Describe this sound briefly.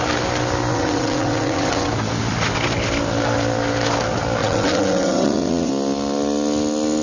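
Honda CBR250R single-cylinder engine pulling hard under acceleration, its note climbing steadily.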